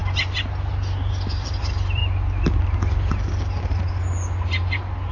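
A songbird singing from a treetop: scattered short high notes and a brief falling whistle about four seconds in, over a steady low rumble that cuts off about five seconds in.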